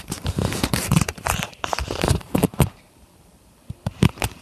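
Handling noise: irregular crackling and rubbing as fingers and clothing brush against the recording device's microphone, with a brief quiet gap a little past halfway.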